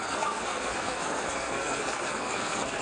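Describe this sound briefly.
Steady rushing of water churned up as a large fishing net is hauled in toward the bank.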